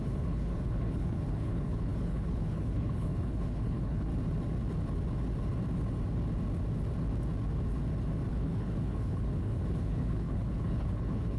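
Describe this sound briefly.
Steady, loud cabin noise of a Boeing 737 heard from a window seat over the wing: engine and airflow noise with a thin steady whine, unchanging throughout, while the plane descends toward landing.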